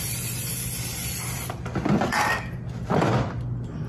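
Aerosol canola-oil cooking spray hissing for about a second and a half. Then the air fryer's basket is slid back into the unit, with a scrape and a loud clunk as it seats about three seconds in.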